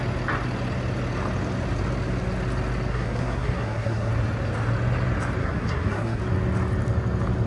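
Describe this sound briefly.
Cummins ISB six-cylinder diesel of a 2017 International 4300 rollback truck idling steadily.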